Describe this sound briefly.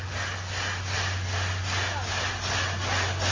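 Class C11 steam tank locomotive chuffing as it pulls slowly into the platform.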